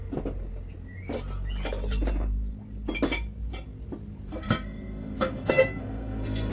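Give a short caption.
Metal tools clinking and tapping as a mechanic works on a motorcycle: a string of separate sharp strikes, each with a brief ringing, at irregular intervals.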